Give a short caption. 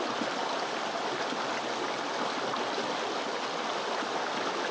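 Shallow forest stream babbling steadily, an even, unbroken rush of running water.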